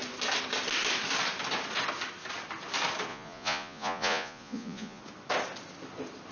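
Christmas wrapping paper being torn and crumpled off a gift box: a dense run of rustling and crackling, thinning to a few sharp crackles in the second half.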